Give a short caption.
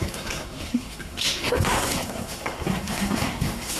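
Irregular footsteps, scrapes and knocks on concrete inside a small concrete infantry pillbox. There are a handful of sharp knocks spaced unevenly.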